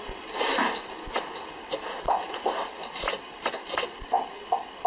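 Light, irregular clicks and taps of a plastic quadcopter shell and its wiring being handled, with a brief rustle just under a second in.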